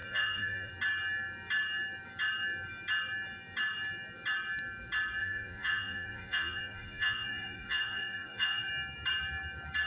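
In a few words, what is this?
train bell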